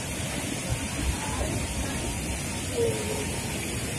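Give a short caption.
Waterfall and shallow stream water rushing steadily: a continuous, even wash of falling and flowing water.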